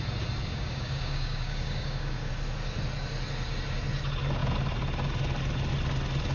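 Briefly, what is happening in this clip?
A small fishing boat's engine running steadily, a low even drone with a hiss of water and gear over it.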